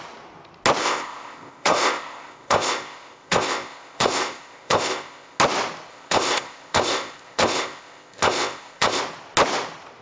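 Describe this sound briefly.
A string of about fourteen gunshots, each with a short echo.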